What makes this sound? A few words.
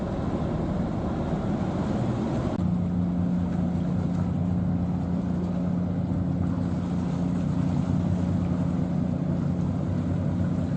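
boat engine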